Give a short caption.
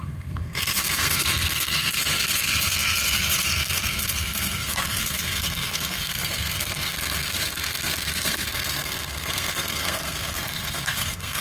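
Small Lego electric motor and gear train driving a toy car across carpet. It whirs briefly.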